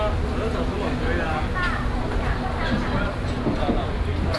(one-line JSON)
{"title": "碧潭風景區, Xindian Dist., New Taipei City - the variety of restaurants and shops", "date": "2015-07-25 17:29:00", "description": "Walking through the variety of restaurants and shops", "latitude": "24.96", "longitude": "121.54", "altitude": "26", "timezone": "Asia/Taipei"}